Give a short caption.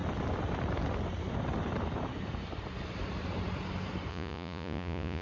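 Moving bus heard from inside the cabin: a steady low engine hum under road and wind noise.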